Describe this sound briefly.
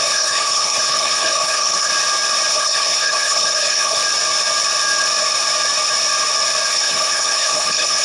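Bauer high-pressure air compressor running steadily, a loud even machine sound with several steady whining tones and a hiss. The fill pressure is climbing past about 4,000 psi.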